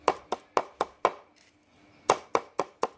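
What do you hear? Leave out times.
Cleaver chopping cooked beef on a wooden chopping board.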